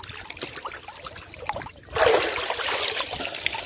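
Shallow seawater sloshing and trickling around people wading and feeling for clams, with a louder stretch of splashing from about one and a half seconds in as an arm comes up out of the water.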